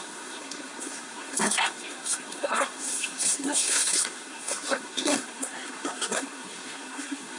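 Plastic bubble-wrap packaging and a small cardboard box being handled, with short crinkling rustles and scattered sharp clicks and taps as the parts inside knock together; the rustling is densest about three to four seconds in.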